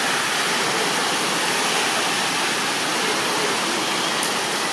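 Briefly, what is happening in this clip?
Steady rushing background noise, even and unbroken, with a few faint clicks.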